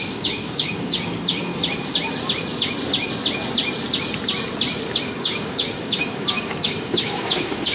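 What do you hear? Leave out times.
Insects calling.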